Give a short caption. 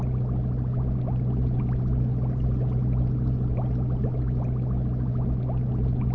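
Aquarium ambience, heard as from inside the tank: a steady low hum with a continuous fine bubbling crackle.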